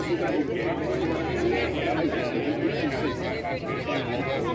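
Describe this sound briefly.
Spectators in a ballpark grandstand chatting, several voices talking over one another with no single clear speaker.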